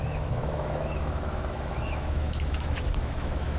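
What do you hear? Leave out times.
A steady low engine drone, with a few sharp clicks.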